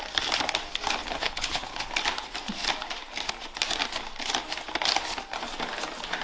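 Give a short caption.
Plastic bag of oat flour crinkling in a constant crackle as it is gripped, shaken and tipped to pour the flour into a bowl.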